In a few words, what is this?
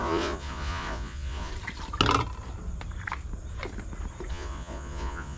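spoon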